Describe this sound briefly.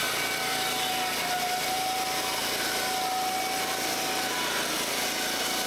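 Wood-Mizer LT10 portable band sawmill running, its gas engine droning steadily while the band blade is pushed through a board for a thin test cut. Thin whistling tones come and go over the engine noise.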